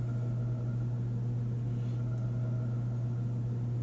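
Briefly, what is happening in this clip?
Steady low mechanical hum, unchanging, with no other sound standing out.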